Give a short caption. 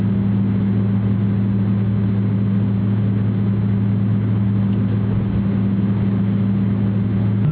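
Engine and cabin noise inside a Boeing 767-300 airliner as it taxis for takeoff: a steady low hum.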